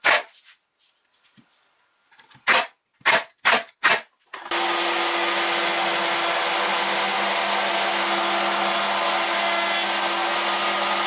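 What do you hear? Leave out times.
A few sharp knocks of wooden pieces being handled.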